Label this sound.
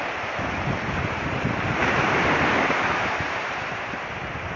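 ocean waves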